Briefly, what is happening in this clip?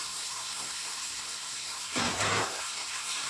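Minced meat sizzling as it fries in oil in an open pressure cooker, with occasional clicks and scrapes of a wooden spatula.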